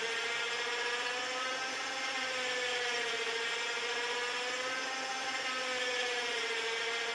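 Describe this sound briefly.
DC-powered motor running at full speed on about 18 volts, extending the US Tower MA40 telescoping mast, with lots of noise.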